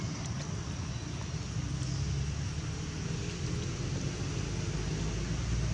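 Steady outdoor background rumble and hiss with no distinct event in it.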